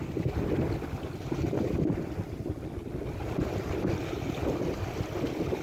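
Strong wind buffeting the microphone in irregular gusts, the loudest about two and four seconds in, over small waves lapping on the shore.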